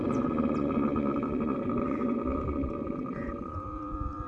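Dromedary camel giving one long, rough, drawn-out call that turns into a smoother tone and fades near the end.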